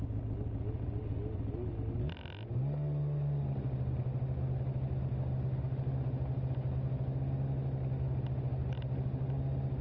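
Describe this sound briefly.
Snowmobile engine idling steadily.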